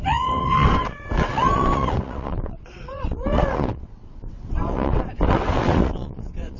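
Two riders screaming and laughing while being flung on a slingshot ride, starting with one long high scream and then shorter cries and laughs. Wind rushes over the on-board microphone.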